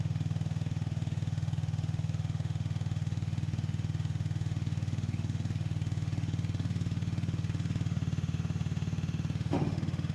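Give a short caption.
Coconut milk screw-press machine running steadily under load as it squeezes grated coconut, its drive giving an even low drone.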